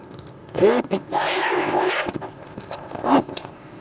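A zipper on the fabric cover of a roof-rack-mounted shower curtain being pulled open: a short rasp a little under a second in, then a longer, louder rasp, followed by a few light clicks and rattles of the fabric and fittings.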